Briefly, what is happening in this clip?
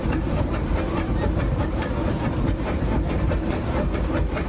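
C.K. Holliday 4-4-0 steam locomotive running, heard from its cab: a steady mix of steam hiss and wheel-on-rail clatter.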